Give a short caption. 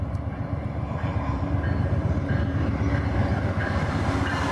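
VIA Rail passenger train arriving.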